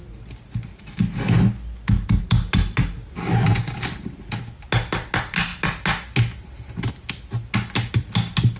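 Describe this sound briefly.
Large kitchen knife cutting through the crispy skin of an air-fried pork leg: repeated crackling crunches and sharp knocks of the blade on a wooden chopping board, some in quick runs.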